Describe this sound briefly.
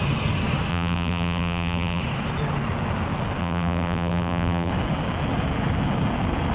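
Homemade soda-can jet engine running with its flame jetting out the back.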